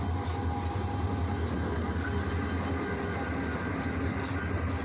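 Diesel locomotive passing close by, then its passenger coaches rolling past on the rails, as a loud, steady rumble with a low hum.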